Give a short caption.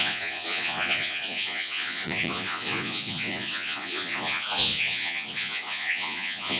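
Chicken leg pieces deep-frying in hot oil, a steady loud sizzle.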